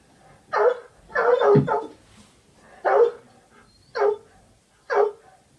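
Recorded dog barking played by an Amazon Alexa smart speaker on the "Alexa, bark" command: a series of about seven short, sharp barks, two or three close together early on and then single barks about a second apart.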